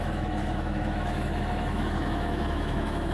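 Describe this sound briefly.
New Holland 3630 tractor pulling a Jagatjit super seeder in the field: the engine runs steadily at about 1200–1300 rpm, with the seeder's rotor working the soil and a steady whine above the engine.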